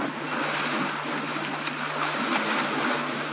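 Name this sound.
elephant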